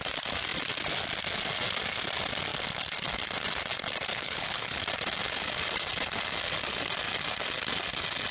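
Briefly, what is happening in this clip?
A long string of about 60,000 firecrackers going off.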